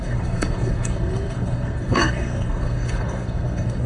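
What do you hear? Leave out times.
Dishes clinking: a few light taps of fingers, shrimp or a fork against a glass sauce bowl and a plate.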